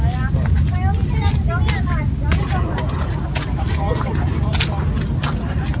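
Wind rumbling steadily on a phone microphone, under faint, indistinct chatter of people talking and a few light footstep-like ticks.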